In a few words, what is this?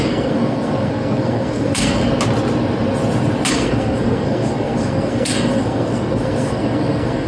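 toy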